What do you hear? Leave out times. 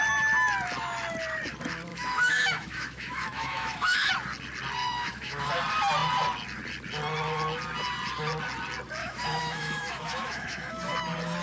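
Farmyard waterfowl and chickens calling: a run of overlapping calls, several gliding down in pitch.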